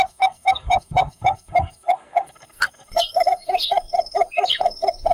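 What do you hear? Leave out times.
Cinnamon bittern calling.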